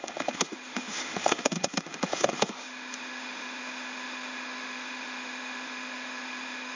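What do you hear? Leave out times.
Steady low electrical hum.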